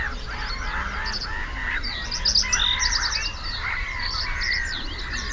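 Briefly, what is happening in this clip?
Dawn chorus of many wild birds calling and singing at once over a marsh, with repeated rapid trills high up and lower calls layered beneath, over a low steady rumble.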